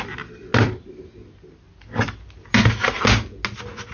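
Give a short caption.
A plastic CD jewel case and its cellophane wrapping being handled.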